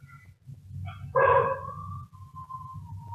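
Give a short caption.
Animal calls.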